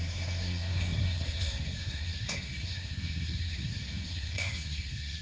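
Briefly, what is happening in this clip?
A metal spoon clinking a few times against a ceramic rice bowl, two of the strokes ringing briefly, over a steady low hum.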